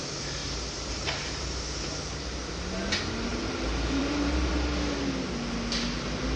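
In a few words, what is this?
machinery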